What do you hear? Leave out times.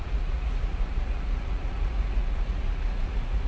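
A bus's diesel engine idling steadily, heard from inside the passenger cabin as a constant low rumble.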